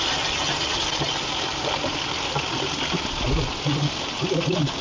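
Quail pieces deep-frying in hot oil in a kadai: a steady sizzle of bubbling oil.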